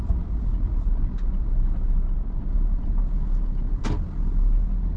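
Large tour coach driving, heard from inside its cabin: a steady low engine and road rumble, with one sharp knock about four seconds in.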